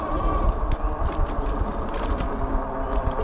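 Wallke H9 AWD e-bike under way, its hub motors whining steadily beneath heavy wind rumble on the microphone, with scattered light ticks.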